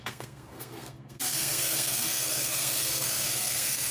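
A few faint clicks, then about a second and a half in a bathroom sink faucet is turned on and runs steadily, the stream splashing over a clear acrylic panel held under it.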